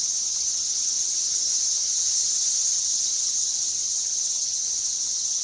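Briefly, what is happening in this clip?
Dense chorus of Magicicada cassini periodical cicadas.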